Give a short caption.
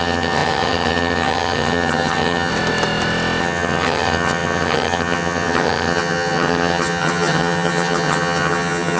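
Engine of the Boston Dynamics LS3 four-legged robot running with a steady drone of several tones, growing gradually louder.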